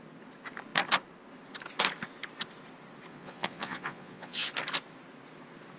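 Handling noise: a faint string of short clicks and rustles in small clusters, stopping about five seconds in.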